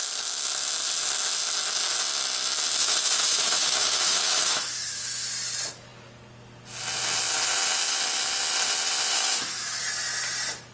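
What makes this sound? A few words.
welder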